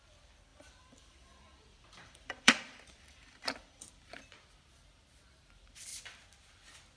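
A glass lid is lifted off a glass sugar bowl and set down on a tray: one sharp glass clink a little under two and a half seconds in, then two lighter knocks about a second and a second and a half later. About five and a half seconds in, a spoon dug into brown sugar gives a short gritty scrape.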